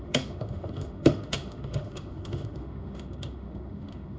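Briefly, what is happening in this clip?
Irregular light clicks and scrapes of solid electrical wires being handled and pushed into a GFCI outlet's back terminal, the wires knocking against the outlet and the plastic box.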